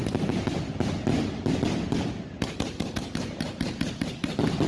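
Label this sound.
firework cake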